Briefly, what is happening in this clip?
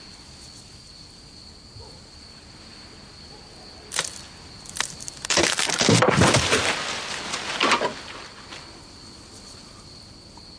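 Crickets chirping steadily in the night, with a few faint clicks.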